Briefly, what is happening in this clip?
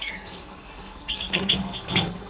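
Caged European goldfinches calling in short, high chirps and twitters, broken by several brief bursts of wing flapping.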